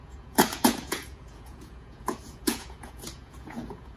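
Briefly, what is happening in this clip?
Plastic airtight membrane sheet rustling and crinkling as it is cut and pressed around a timber joist end, with irregular sharp clicks and snaps, a few of them loud.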